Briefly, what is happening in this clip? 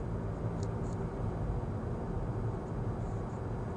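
Steady road and engine noise of a Kia Seltos cruising along a straight road, heard from inside the car.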